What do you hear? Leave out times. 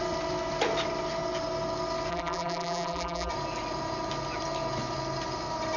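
Machinery running with a steady whine.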